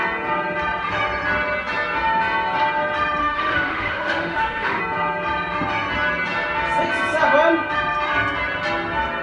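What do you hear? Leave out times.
A ring of eight church bells with a 20 cwt tenor, rung full circle in change ringing, heard from the ringing chamber below the bells. The bells strike one after another in an unbroken even rhythm, each note ringing on into the next.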